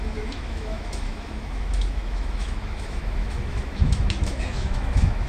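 Open-air ambience: wind rumbling on the microphone, swelling near the end, with faint distant voices in the background.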